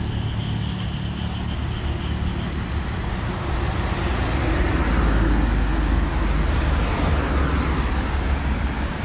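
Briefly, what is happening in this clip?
Road traffic: cars passing one after another, the rumble swelling and fading several times.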